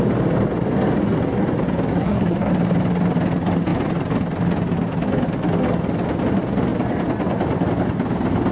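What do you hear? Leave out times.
Cleveland Vibrator BT-1648-FA-1696 vibratory belt conveyor table running, its belt and rotary electric vibrator motors giving a loud, steady mechanical hum and rattle.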